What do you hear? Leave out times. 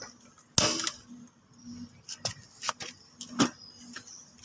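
Irregular metallic clicks and clanks of a box spanner and the front axle spindle being worked loose and slid out of a scooter's front wheel hub.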